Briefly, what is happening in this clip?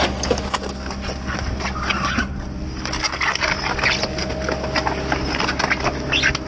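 Paper cement bags being torn open and emptied into a concrete mixer bucket, with a dense, irregular crackle and rustle of paper, over the steady hum of a running engine.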